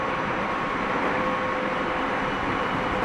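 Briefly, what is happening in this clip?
Tobu 30000 series electric train running at steady speed, heard from inside a motor car: steady rail and running noise with a faint, even whine.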